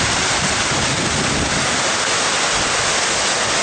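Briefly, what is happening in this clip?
Steady rushing noise with wind buffeting the microphone.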